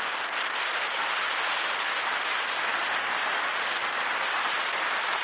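Steady rushing hiss of air streaming past an onboard camera on a model FPV plane in flight, with no motor tone standing out.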